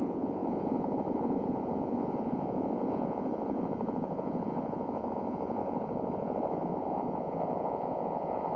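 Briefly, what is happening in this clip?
Small helicopter's turbine engine and rotor running steadily: a loud, even drone of several tones.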